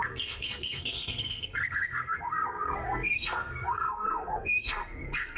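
Oriental magpie-robin singing vigorously: a rapid, unbroken run of varied slurred whistles and harsher notes, with scattered sharp clicks.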